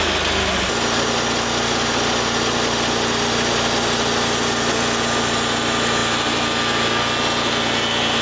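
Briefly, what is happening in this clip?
TimberKing 1220 portable bandsaw mill running steadily.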